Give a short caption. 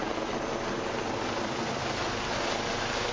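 Police helicopter flying low overhead as it comes in to land, its rotor and turbine sound loud and steady.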